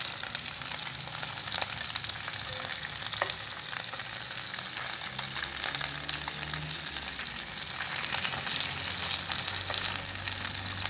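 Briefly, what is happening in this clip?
Salmon pieces sizzling and crackling as they fry in oil in a nonstick pan, with occasional taps and scrapes of a metal fork turning them and lifting them out.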